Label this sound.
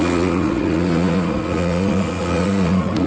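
motor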